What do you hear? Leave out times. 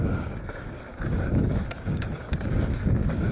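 Mountain bike descending a dirt trail, heard from a helmet-mounted action camera: wind rushing over the microphone with tyres rolling on dirt and light rattles and clicks from the bike.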